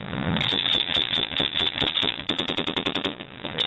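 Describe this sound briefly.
Machine guns firing in long, rapid bursts, several guns at once, with a few short breaks between bursts.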